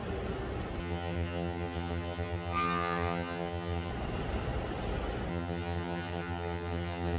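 New York City subway train approaching through the tunnel: a steady low rumble of wheels on rails, with a brief high-pitched tone about three seconds in.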